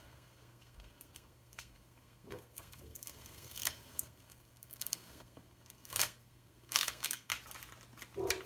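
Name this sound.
plastic film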